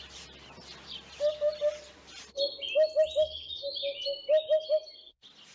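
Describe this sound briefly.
Eurasian hoopoe calling its low 'hoop-hoop-hoop', short notes in runs of three repeated several times.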